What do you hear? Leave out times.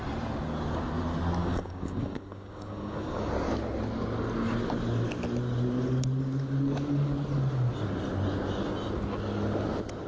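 Yamaha Factor motorcycle's single-cylinder engine running with the bike standing still.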